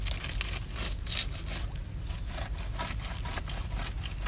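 Irregular scraping and rubbing on wood: a quick, uneven run of short rasping strokes, as when a mangrove tree hollow is worked open to flush out rats.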